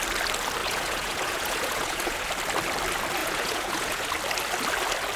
Liukuaicuo, 淡水區, New Taipei City - Stream sound
Aircraft flying through, Sound of the waves
Zoom H6 XY